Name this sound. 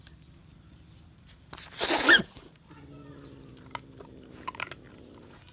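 cat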